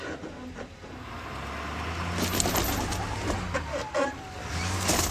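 A truck's engine running and pulling, growing louder about a second in, with scattered knocks and clunks.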